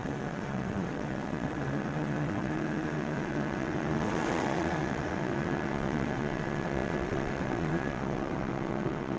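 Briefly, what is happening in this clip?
A car's engine and tyre noise heard from inside the moving car, a steady rumble with the engine note slowly rising and falling.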